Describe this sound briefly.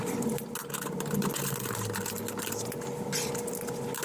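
Passion Planner water-based highlighter markers stroked across planner paper in swatch after swatch, a soft scratchy drag of felt tips broken by many small clicks and taps of markers and caps being handled.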